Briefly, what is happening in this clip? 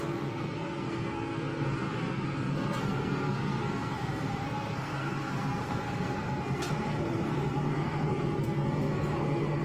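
MRT subway train running through a tunnel, heard from inside the front car.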